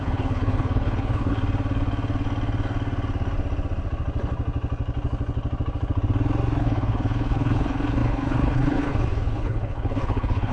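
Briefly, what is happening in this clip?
Royal Enfield Himalayan's single-cylinder engine running as the motorcycle is ridden, its note rising and easing a few times.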